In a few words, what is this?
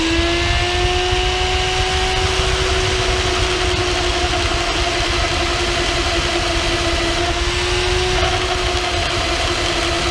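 magnetic drill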